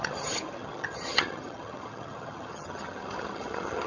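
A few short scraping strokes on a wooden hammer handle clamped in a vise, spaced about a second apart, then a sharp metallic clink with a brief ring near the end.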